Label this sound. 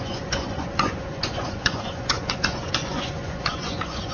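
pen on whiteboard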